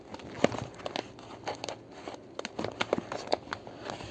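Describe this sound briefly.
Wrapping on a soft package being crinkled and torn open by hand.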